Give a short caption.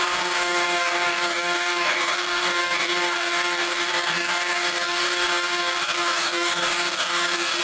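Woodland Mills HM122 band sawmill's gas engine running steadily at high speed.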